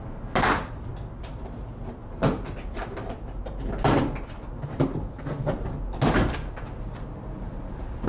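A 2007 Chevy Silverado's plastic door sill trim plate is pried off, its retaining clips popping loose with a series of irregular sharp snaps and clicks. The sharpest snap comes about half a second in.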